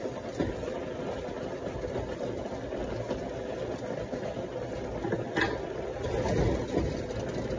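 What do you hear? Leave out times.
A steady mechanical hum.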